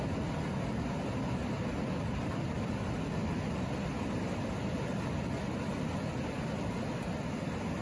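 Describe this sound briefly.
Ocean surf: a steady, low roar of waves breaking offshore, swelling slightly now and then, with shallow water washing over the sand and around the rocks.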